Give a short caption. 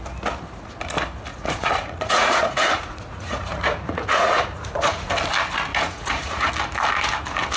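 A plastic frisbee scraping and clattering against concrete in irregular bursts as a six-month-old Rottweiler paws and bites at it. The dog is trying to lift the disc off the flat ground.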